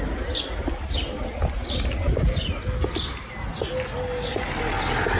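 A small songbird calling, a short falling chirp repeated steadily about every half second.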